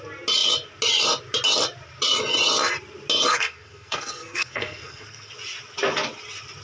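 Steel spoon scraping and knocking against the inside of a steel pan as wet tomato masala is emptied out of it: a quick run of loud scrapes for about three seconds, then a few lighter strokes.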